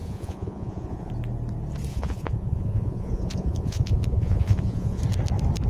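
Car interior noise while driving in city traffic: a steady low engine and road rumble that grows gradually louder, with a few faint light clicks.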